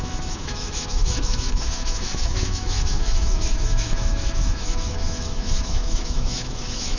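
Carbon fishing pole rubbing and scraping against the angler's jacket as he handles it: a quick run of scraping strokes over a low rumble of handling noise on the microphone.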